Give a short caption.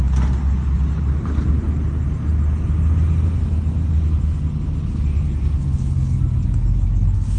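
Airplane passing overhead: a steady, low rumble.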